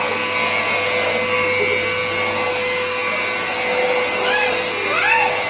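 Canister vacuum cleaner running steadily, a continuous motor hum with a steady whine.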